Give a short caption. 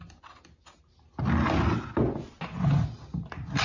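Handling noise from reassembling a Homelite XL chainsaw: irregular knocks and thunks of the plastic housing being turned and set on the workbench, and clinks of metal parts and tools as the spark plug is fitted.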